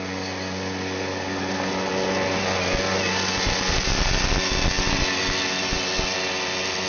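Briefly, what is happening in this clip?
A small motor whining steadily, growing gradually louder.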